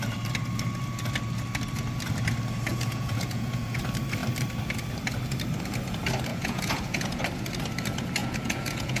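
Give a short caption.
E-Steam 0-8-0 miniature locomotive pulling a long train of loaded hopper cars away from a standstill.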